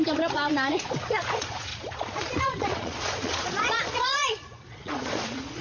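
Children splashing and playing in water, their high shouts and calls mixed with splashes; the loudest is one long, high rising-and-falling shout about four seconds in.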